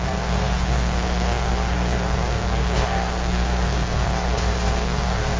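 Steady electrical mains hum and buzz through the church sound system, an unchanging drone with many evenly spaced overtones, with a few faint clicks of pages being handled.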